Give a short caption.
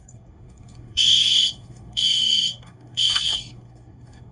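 Fire alarm horn strobe sounding in the temporal-3 evacuation pattern.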